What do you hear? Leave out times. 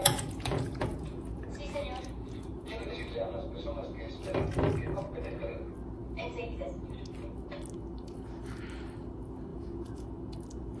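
A metal spoon scooping filling out of a stainless steel pot, with scattered scrapes and knocks against the pot.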